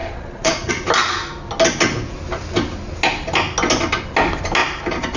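A 16 mm wrench being worked on a thread-locked front sway bar bracket bolt: a string of irregular metal clicks and clinks, about two or three a second.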